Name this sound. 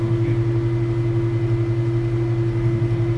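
hum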